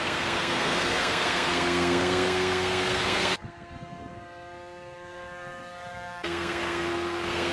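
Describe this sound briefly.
Onboard-camera audio of the FMS P-51 model plane in flight: a loud rush of air over the microphone with a steady drone from its electric motor and propeller.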